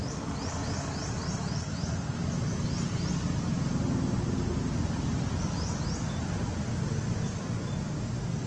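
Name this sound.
ambience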